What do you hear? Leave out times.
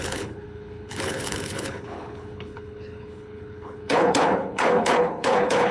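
Metal repair work.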